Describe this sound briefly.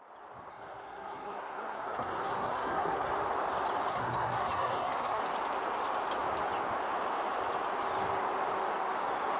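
Outdoor ambience.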